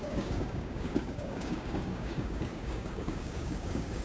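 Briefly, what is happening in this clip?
Ore freight train rolling on broad-gauge track, its wagon wheels clicking steadily over the rail joints.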